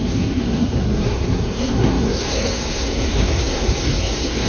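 A steady hiss that keeps on evenly, with no strokes or rhythm.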